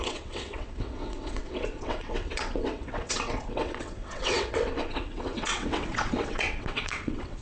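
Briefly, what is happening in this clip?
Close-miked mukbang eating: wet chewing, lip smacks and crunches as a person eats rice, boiled beef and mustard leaf by hand.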